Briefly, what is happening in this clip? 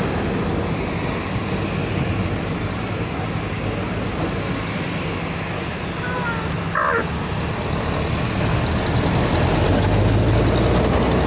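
Airbus A321 jet engines running at taxi power as the airliner taxis past, a steady rush of engine noise with a low hum.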